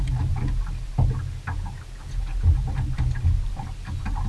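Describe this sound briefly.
Low rumble of water and wind around a bass boat on the deck-mounted microphone, with many small irregular clicks and taps from the hull and gear.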